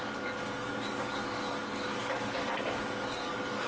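A jar of ground black pepper being shaken over peeled potato chunks in a plastic bowl, giving a few soft rattles about two to three seconds in, over a faint steady hum.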